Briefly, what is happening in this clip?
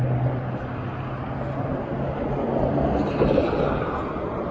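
Street traffic: the steady sound of cars driving along a wide road.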